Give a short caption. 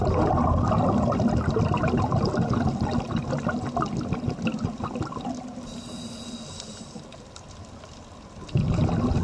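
Scuba diver's regulator exhaust bubbles, a diver breathing out underwater.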